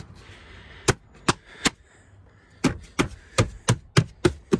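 A hand striking a plastic dashboard end trim panel to snap its clips into place: a series of sharp knocks, three spaced ones, a short pause, then a quicker run of about three a second.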